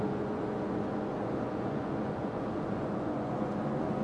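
2017 Chrysler Pacifica's 3.6-litre V6 growling steadily inside the cabin under hard acceleration, over road noise. The adaptive cruise control has dropped down two gears to hurry back up to its set highway speed.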